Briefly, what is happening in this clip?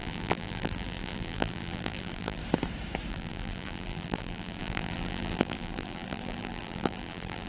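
Steady rain on a city street, with traffic passing on the wet road. Scattered sharp taps come through close by throughout.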